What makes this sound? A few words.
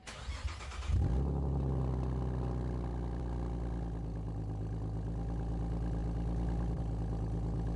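car exhaust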